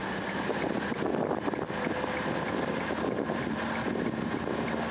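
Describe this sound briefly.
Class 56 diesel-electric locomotive's Ruston-Paxman 16-cylinder engine working hard as it moves off with a heavy loaded log train, a steady drone whose pitch rises slowly as the train gathers speed.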